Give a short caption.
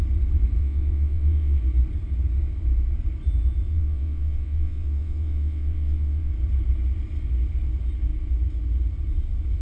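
Low, steady rumble of a car driving slowly on a wet road, engine and road noise heard from inside the car.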